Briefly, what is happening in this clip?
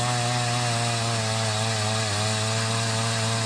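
A machine engine running steadily with a constant low hum.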